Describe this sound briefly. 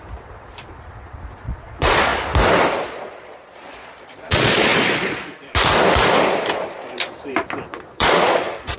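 Rifle fire from a Danish Krag-Jørgensen M1889 in 8x58R, fired repeatedly from a full magazine.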